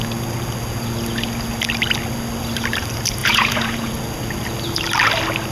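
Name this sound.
water lapping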